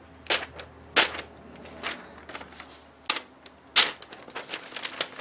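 A few sharp, separate snaps and clicks from a sheet of lined notebook paper and a knife being handled, the loudest about a second in and about four seconds in.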